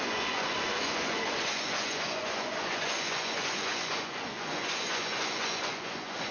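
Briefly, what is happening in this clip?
Kawasaki R188 subway train arriving at an elevated platform.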